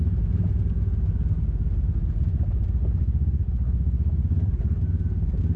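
Side-by-side UTV's engine running steadily as it drives along a dirt trail, heard from inside the cab.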